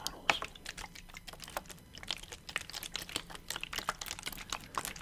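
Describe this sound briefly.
Plastic water bottles handled and tapped close to the microphone.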